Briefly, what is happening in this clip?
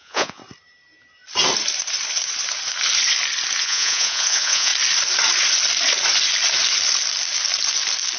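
Sliced red onions frying in hot oil in a wok, stirred with a metal spatula. Two sharp knocks come first.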